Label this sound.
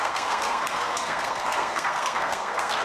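applause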